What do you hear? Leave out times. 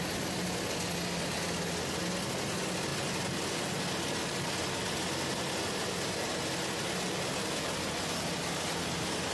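Kubota DC-105X combine harvester's diesel engine and threshing machinery running steadily under load, a loud even drone, as the machine cuts rice in a flooded, muddy paddy.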